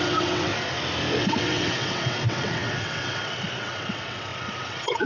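Small motorcycle engine running low after a downshift, fading under a steady hiss of wind and road noise as the bike rolls along. A short loud sound breaks in near the end.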